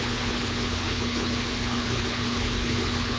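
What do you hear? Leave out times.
A big electric fan running steadily.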